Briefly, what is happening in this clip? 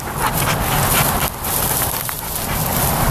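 Dogs running and playing through dry grass and patchy snow: rustling and scattered short footfalls over a steady low rumble.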